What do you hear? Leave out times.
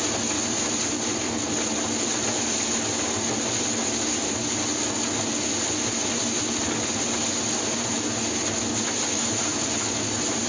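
John Deere 952 combine harvesting maize, heard from the cab: engine, corn header and threshing machinery running in one loud, steady, unchanging drone.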